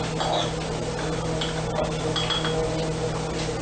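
A few light clinks of a metal spoon against a small glass baby food jar, over a steady low hum.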